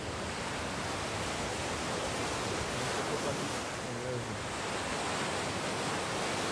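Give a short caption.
Strong sea waves breaking and washing, a loud continuous rush of surf.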